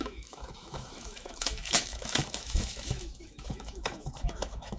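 Plastic shrink-wrap on a cardboard trading-card blaster box crinkling and tearing as the box is handled and unwrapped: irregular crackles, the sharpest about two seconds in and near the end.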